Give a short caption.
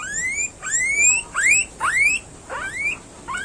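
Guinea pig squealing over and over while it is held down and injected under the skin with a syringe, distress calls.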